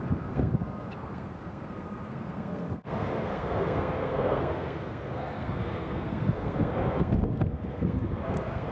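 An airplane passing overhead: a steady rushing drone that swells about four seconds in and stays strong through most of the rest.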